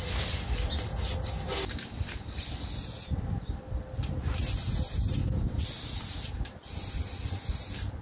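Green paint being sprayed onto the excavator cab: a hiss that comes in several bursts of about a second each, starting about one and a half seconds in, over a low rumble of wind on the microphone.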